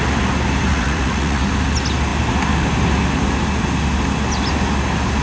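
Outdoor ambience: a steady low rumble with two short, high, falling bird chirps, about two and a half seconds apart.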